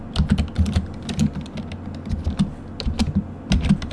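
Typing on a computer keyboard: irregular key clicks in short clusters with brief gaps between them.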